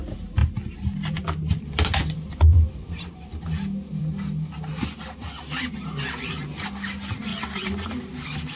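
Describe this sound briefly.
A cloth rubbing and wiping a tumble dryer's plastic lint filter mesh and its housing, with a few sharp plastic knocks and clicks as the filter frame is pulled out and handled.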